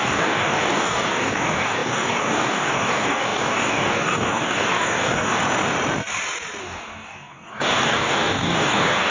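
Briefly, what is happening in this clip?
Electric angle grinder grinding the edge of a granite tile to shape a stair-nosing profile: a loud, continuous harsh grinding noise.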